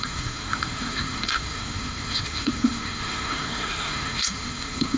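Scattered soft clicks of the front-panel push buttons on a Marantz CD-75DX CD player being pressed, with the loudest click about four and a half seconds in and a quick run of clicks just after it.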